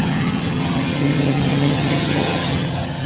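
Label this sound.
UTV engine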